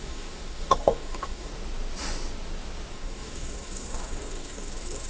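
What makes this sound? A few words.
insects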